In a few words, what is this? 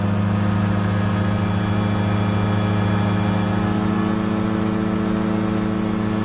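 aircraft engine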